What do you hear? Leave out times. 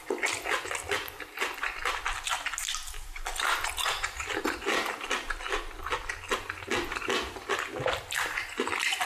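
Close-up eating sounds of a person having spicy ramen with bean sprouts: wet chewing and crackling bites.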